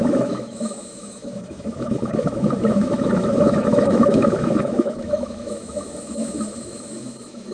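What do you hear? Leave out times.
Scuba diver breathing through a regulator underwater.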